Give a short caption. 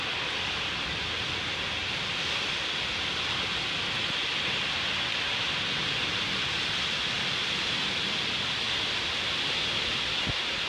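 Heavy wind-driven rain in a severe thunderstorm: a steady rushing hiss of rain, with gusts rumbling on the microphone.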